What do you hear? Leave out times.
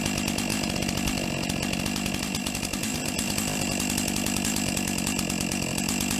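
Stihl MS 661 large two-stroke chainsaw with a square-ground full-chisel chain, running steadily at high revs and cutting through dry, seasoned oak logs.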